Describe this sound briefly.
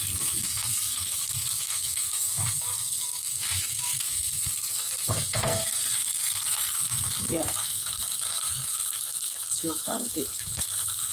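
Marinated meat chops sizzling on an electric grill: a steady high hiss, broken by a few sharp clicks.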